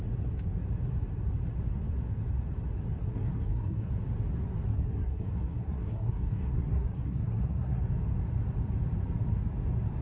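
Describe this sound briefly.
Steady low road noise inside a car cruising at highway speed: tyres on pavement and engine hum as an even rumble.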